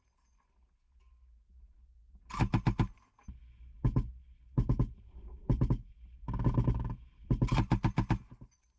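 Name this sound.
machine gun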